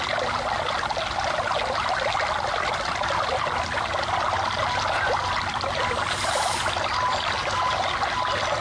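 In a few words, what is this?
water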